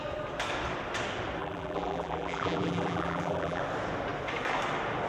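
Ice hockey play: skate blades scraping on the ice and sticks clacking on the puck in several sharp knocks after a faceoff, with a louder thud about two and a half seconds in.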